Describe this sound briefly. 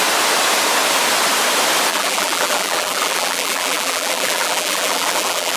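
Falling water of the Gedmyshkh waterfall, many thin streams dropping from a cliff and splashing down over rocks, making a steady rushing hiss.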